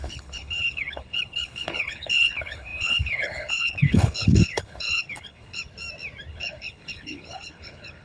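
A wild bird calling over and over in short, sharp notes, several a second. A couple of dull thumps come about four seconds in.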